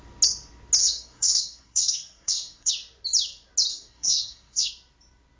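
Domestic canary calling in a quick series of about ten sharp, high notes, each sliding down in pitch, about two a second, then falling silent about a second before the end.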